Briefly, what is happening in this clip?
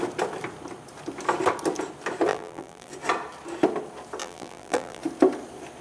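Irregular clicking and knocking of hard plastic as a stuck plastic wiring cover in an engine bay is worked at by hand and refuses to come free.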